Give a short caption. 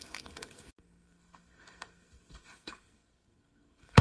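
Handling noise.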